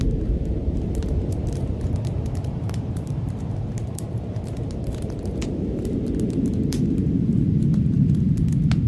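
Snowstorm wind rushing low and steady; it eases about three and a half seconds in and builds again toward the end. Scattered sharp crackling ticks run through it.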